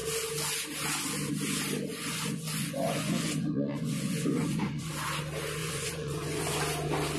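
Two LHB passenger trains running side by side at speed: a loud, steady rush of wheels on rails and air, with frequent short clacks and a steady low hum.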